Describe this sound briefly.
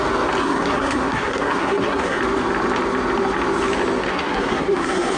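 Electric pellet machine running steadily: a constant machine hum and whine, with faint scratching as the ground corn, barley and oat mix is stirred in its feed hopper.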